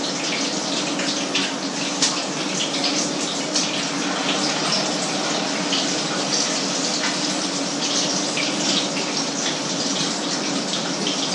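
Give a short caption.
Food sizzling and crackling in a frying pan on an electric stove, a steady hiss full of fine pops, over a steady hum.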